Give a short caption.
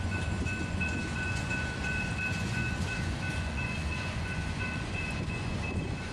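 Freight train cars (flatcars, tank cars and boxcars) rolling past, with a loud steady rumble and the clatter of wheels on the rails, and a steady high ringing tone over the top.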